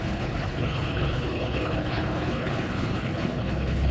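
A steady low rumble that swells near the end, with one sharp click right at the start.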